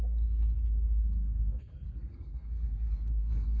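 Low, steady rumble of wind buffeting a phone microphone, dropping away briefly about halfway through.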